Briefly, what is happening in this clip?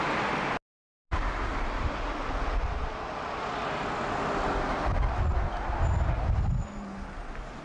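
Heavy wind buffeting on an unshielded microphone over passing street traffic.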